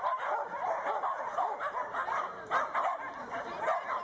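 Dogs barking and yipping without a break, with a sharp yap every half second or so.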